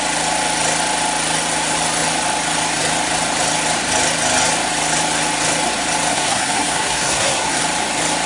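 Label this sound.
welding arc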